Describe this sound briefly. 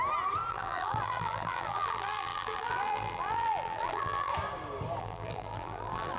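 A basketball being dribbled on a hardwood gym floor, its bounces echoing in the hall.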